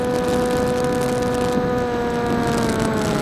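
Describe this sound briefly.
Small RC flying wing's electric motor and propeller whining steadily over a hiss of rushing air, as picked up by the onboard camera.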